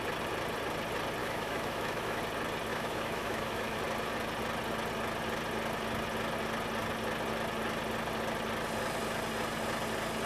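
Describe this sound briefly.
Volvo FH truck's 12.1-litre D12D inline six-cylinder diesel running steadily at idle.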